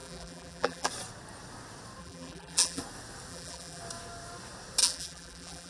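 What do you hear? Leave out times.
Tteokgalbi (Korean short-rib meat patties) sizzling as they cook, with about seven sharp metal clacks of a cooking utensil scattered through it.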